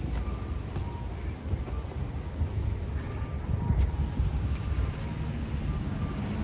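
City street traffic noise, a steady low rumble, with a few faint short high tones now and then.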